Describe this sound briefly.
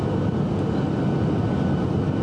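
Steady in-flight cabin noise of a Boeing 737-800 heard from a seat over the wing: a dense rush of CFM56 turbofan engine and airflow noise with a few faint steady tones.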